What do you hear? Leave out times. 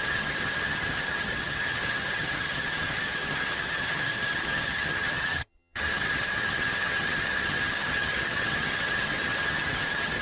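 Huge numbers of clock-tick recordings layered and sped up until the ticks merge into a loud, continuous hiss with steady high whistling tones.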